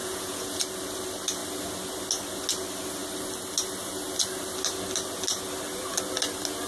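Irregular sharp clicks and taps from a smartphone being handled and its screen being wiped by fingers, coming faster in the second half, over a faint steady hum.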